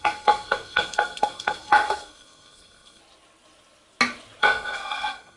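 Wooden spoon scraping breadcrumbs off a plate into a pot in quick strokes, about four or five a second, the last one the loudest. After a short pause, the spoon stirs the dry crumbs into soaked textured soy with a gritty scraping.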